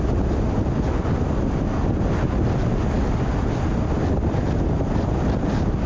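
Steady road and wind noise of a moving car, a low rumble with wind buffeting the microphone.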